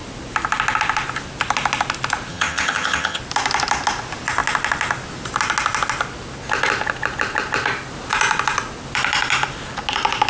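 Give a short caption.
Typing on a Matrix Noah mechanical keyboard with Luminous switches, an aluminium plate and PBT keycaps.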